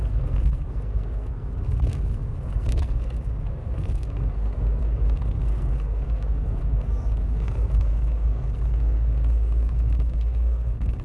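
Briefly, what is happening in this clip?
Steady low rumble of a car driving at road speed: engine and tyre noise heard from inside the cabin.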